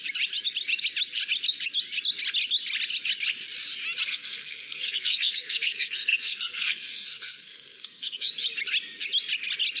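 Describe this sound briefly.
Bird chirping and twittering: a dense run of many short, high calls packed closely together.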